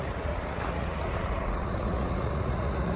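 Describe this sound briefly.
Scania R450 tractor unit's 13-litre straight-six diesel idling steadily.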